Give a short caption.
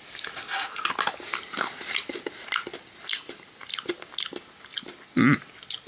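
A person biting and chewing a hard, chalky 33-year-old 1983 Topps candy: a run of short, crisp crunches.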